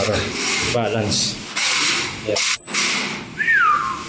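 A man's wordless straining and breathing sounds while lugging a metal wire-grid bed frame, followed by scraping and rubbing noises as the frame is handled, and a short falling squeak near the end.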